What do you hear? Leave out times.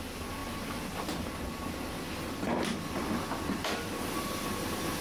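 Toyota Previa's little inline-four engine idling steadily and smoothly.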